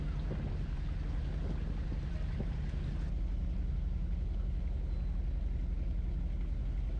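Fishing boat's engine running with a steady low drone, under a hiss of wind and water that drops off about three seconds in.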